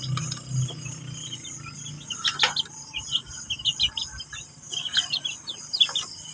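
Young chickens peeping: short high chirps in irregular runs, with a few sharp taps as they peck feed from a clay feeder.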